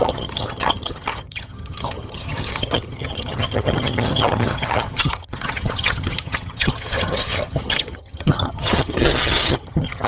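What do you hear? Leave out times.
Close-miked eating of spicy sauced noodles: wet mouth sounds, chewing and slurping, with chopsticks scraping and clicking against a stainless steel bowl.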